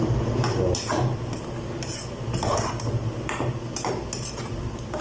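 Metal spoon stirring thick mung bean stew in an aluminium pot, clinking against the pot's side about ten times at irregular intervals, over a steady low hum.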